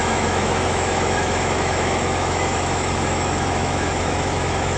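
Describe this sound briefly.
An engine running steadily, with a strong low hum and no change in speed.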